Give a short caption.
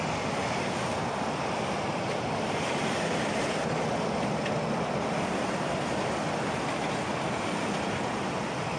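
Ford Ranger pickup's engine revving up and down as its wheels spin in mud, the truck stuck and only creeping forward.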